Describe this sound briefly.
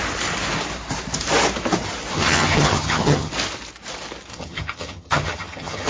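Plastic packing wrap crinkling and rustling, with cardboard and foam packing scraping and knocking, as a telescope tripod is pulled from its shipping box and unwrapped.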